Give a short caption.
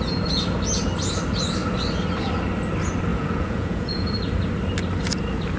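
Small birds chirping faintly.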